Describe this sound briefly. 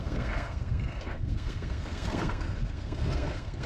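Two-stroke enduro dirt bike engine, a Husqvarna TE 250, revving up and falling back several times as the rear wheel spins in loose dirt and leaves on a steep rock climb.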